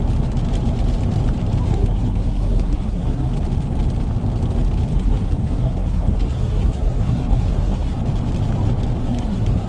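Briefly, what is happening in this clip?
Steady low rumble of a car driving at highway speed, heard inside the cabin: tyre and road noise on wet pavement with the engine running underneath.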